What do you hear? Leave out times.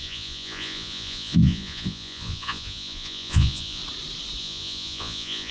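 Metal ring of an air compressor's valve plate fading after a tap.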